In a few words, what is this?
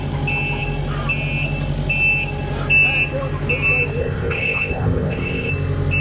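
track loader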